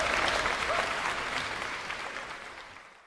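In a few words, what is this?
applause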